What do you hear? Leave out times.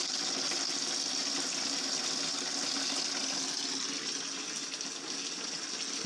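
Water pouring steadily from a steam boiler's drain valve into a plastic tub already partly full, splashing into the pooled water as the boiler is drained and flushed.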